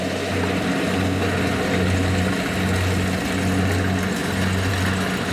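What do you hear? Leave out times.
Kubota DC-70 combine harvester running while harvesting rice.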